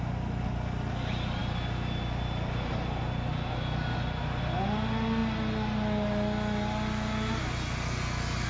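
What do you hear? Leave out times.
Carving power tools running: a steady engine drone from chainsaws throughout.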